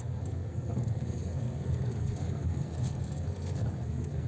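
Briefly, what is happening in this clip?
Car engine and road noise heard from inside the cabin while driving: a steady low rumble, with the engine hum shifting pitch now and then. Faint light rattles or ticks sound over it.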